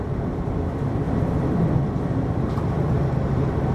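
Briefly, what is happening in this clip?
Hino QKG-LV234N3 city bus running on its diesel engine, a steady drone.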